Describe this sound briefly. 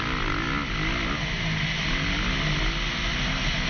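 Dirt bike engine running hard on a motocross track, its pitch rising and falling with throttle and gear changes.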